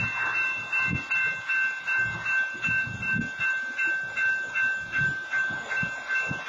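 Railroad grade-crossing warning bell ringing steadily at a little over two strokes a second while the gates are down for a stopped freight train.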